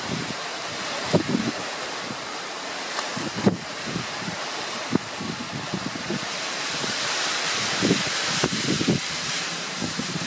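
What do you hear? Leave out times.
Wind buffeting the microphone in irregular gusts, heard as uneven low rumbles over a steady rush of wind.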